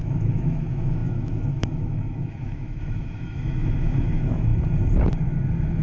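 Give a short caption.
Snowmobile running at steady trail speed, heard from the rider's seat.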